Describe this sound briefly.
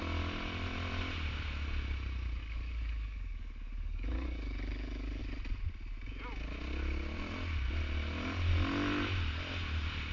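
Husqvarna enduro dirt bike engine running under way, its pitch rising and falling again and again as the throttle is worked, over a constant low rumble. Short clattering knocks come through as the bike rides over rocks.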